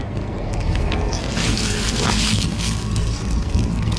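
Outdoor vehicle noise: a steady low rumble, with a hiss that swells and fades in the middle as of a vehicle passing on the road, and a brief sharp sound about two seconds in.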